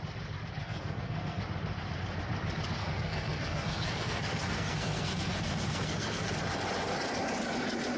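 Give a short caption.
A Bangladesh Railway intercity express passenger train passing at speed close by, its coaches' wheels running over the rails.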